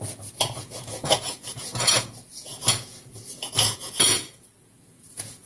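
Knife sawing through a sugar-glazed poppy-seed roll: a run of short rasping strokes, the loudest about four seconds in, then a pause of about a second before the strokes start again.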